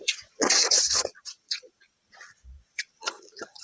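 Close-miked chewing of a mouthful of rice and fish curry, in a few irregular loud bursts, the loudest about a second in.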